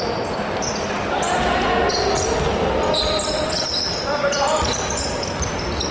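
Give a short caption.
Basketball game on a hardwood court in a large hall: the ball bouncing, shoes squeaking, and players calling out to each other, all echoing around the hall.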